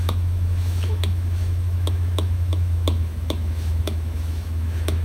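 An Apple Pencil's plastic tip tapping lightly and repeatedly on an iPad's glass screen as it dabs with a soft eraser brush, about three small clicks a second, over a steady low hum.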